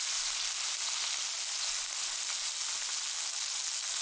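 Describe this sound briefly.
Wagyu beef slices sizzling in melted beef fat in a hot iron pan. A quieter frying hiss with a few clicks.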